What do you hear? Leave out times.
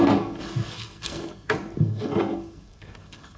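A wooden spatula stirring toor dal and dried red chillies roasting in a non-stick kadai. The spatula scrapes the pan in irregular strokes and the dry lentils rattle and rush over its surface.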